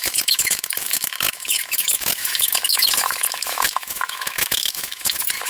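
Sped-up, fast-forwarded room sound of people at work on a DIY build: a rapid, high-pitched jumble of small clicks and squeaks.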